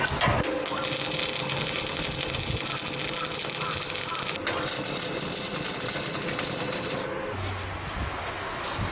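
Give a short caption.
Semi-automatic wire-feed (MIG) welding arc crackling and hissing on a stainless steel truck-bed floor, in several runs that stop and start.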